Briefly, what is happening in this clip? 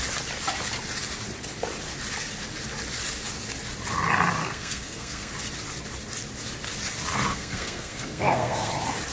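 Rottweiler puppies moving about in wood-shavings bedding, giving a few short whines and yips.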